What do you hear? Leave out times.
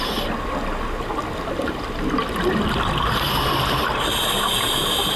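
Open-circuit scuba regulator breathing heard underwater.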